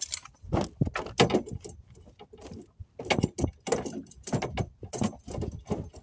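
Fishing gear being handled in a boat: a run of irregular sharp clicks, knocks and light rattles, with a short lull about halfway through.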